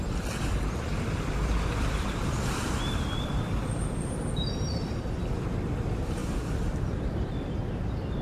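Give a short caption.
Seaside ambience.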